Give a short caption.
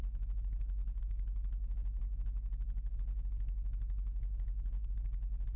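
An ATV is driving along a muddy trail. The camera mounted on its front rack picks up a loud, steady, low rumble from the running machine, which starts abruptly as it sets off.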